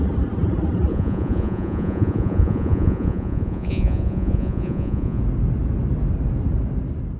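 Jet airliner cabin noise in flight, a loud, steady low rumble of engines and airflow, with indistinct voices mixed in.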